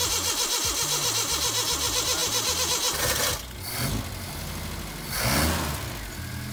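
Nissan 1400 bakkie's four-cylinder A14 engine cranking on the starter motor for about four seconds on its freshly fitted carburettor, then catching, revving up once and settling into a steady idle.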